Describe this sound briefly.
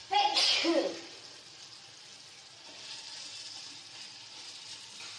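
Tomato masala sizzling in a steel kadai.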